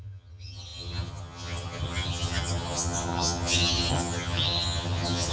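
Wild birds chirping and calling, fading in about half a second in, over a low steady rumble.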